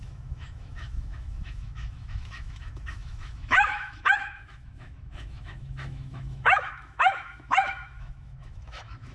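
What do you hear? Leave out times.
A dog barking in short bursts.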